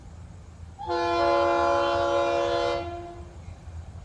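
Florida East Coast Railway locomotive 425's air horn sounding one long chord of about two seconds, starting about a second in, as the train approaches the grade crossing. A steady low rumble lies underneath.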